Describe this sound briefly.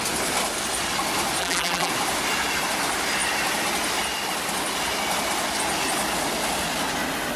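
Passenger coaches in Intercités livery rushing past at speed, their wheels on the rails making a steady high whine over the rumble.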